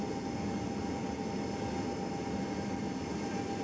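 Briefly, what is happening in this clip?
Ilyushin Il-76's four D-30KP turbofan engines running steadily, heard from inside the cargo hold.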